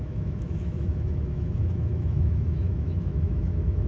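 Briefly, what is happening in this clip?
Boeing 787-10 jet engines spooling up for take-off, heard from inside the cabin: a deep rumble that grows steadily louder.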